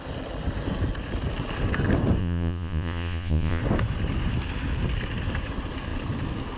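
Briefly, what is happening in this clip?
Wind buffeting the microphone while riding a mountain bike, with scattered clicks and rattles from the bike over rough ground.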